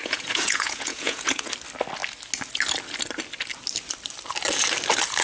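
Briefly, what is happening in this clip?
Crispy battered fried fish bitten and chewed close to the microphone: dense, irregular crackling crunches throughout.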